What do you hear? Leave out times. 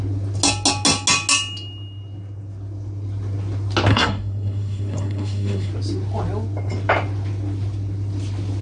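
Kitchen utensils clinking and knocking against a stainless-steel pot.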